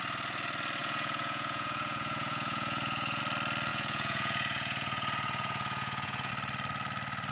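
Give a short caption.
Walk-behind two-wheel hand tractor's engine running steadily as the tractor tills a flooded rice paddy on cage wheels.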